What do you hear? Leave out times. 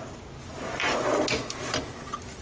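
A wooden roll-out tray in a base cabinet slides on its metal drawer runners, ending in a sharp click at the stop.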